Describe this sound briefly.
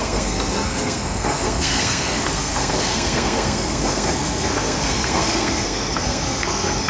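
Rolam 1200 PC folder gluer running: a steady mechanical clatter of belts and rollers carrying corrugated carton blanks.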